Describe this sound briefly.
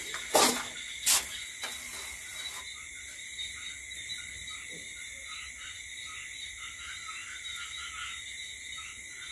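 Night insects such as crickets chirring steadily at a high pitch.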